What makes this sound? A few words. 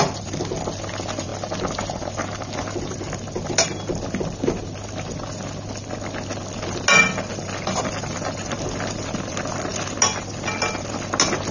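cooking pan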